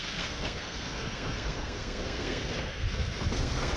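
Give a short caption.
Wind rushing over the microphone and a snowboard hissing and scraping across groomed snow during a run, swelling and easing as the board turns.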